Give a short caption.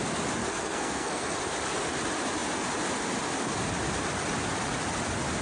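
Fast-flowing river rushing over rocks and through white-water rapids: a steady, even rushing noise.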